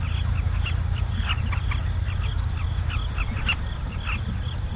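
Many birds calling at a termite swarm: short, falling chirps, several a second, over a steady low rumble.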